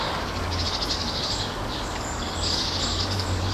ул. Трудовая, дом, г, Костянтинівка, Донецька область, Украина - Мужская перебранка, детские голоса и звуки машин
Звук: Zoom H2n
Донецька область, Ukraine, 28 October 2018, ~11:00